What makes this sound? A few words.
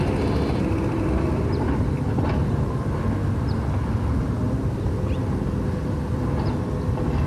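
garbage truck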